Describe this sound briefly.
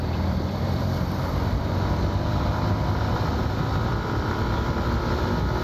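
Yamaha Sniper 150's single-cylinder four-stroke engine heard on board while riding, under steady wind and road rush.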